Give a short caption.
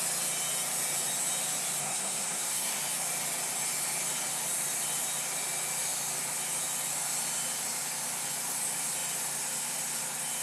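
Wood-Mizer LT40 portable band sawmill cutting along a Douglas fir piling: the band blade working through the wood over the mill's engine, steady throughout.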